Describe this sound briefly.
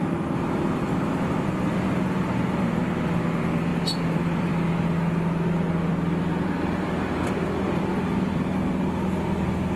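Steady, loud droning hum of machinery around a parked airliner.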